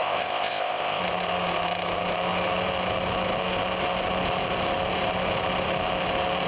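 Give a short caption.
A tricopter's electric motors and propellers whining steadily in flight, several tones at once that shift a little in pitch as the throttle changes, over a hiss of rushing air, heard from the camera on board.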